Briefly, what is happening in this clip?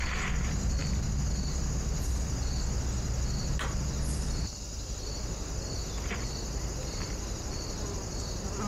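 A steady, high-pitched insect buzz like crickets, with faint regular pulsing.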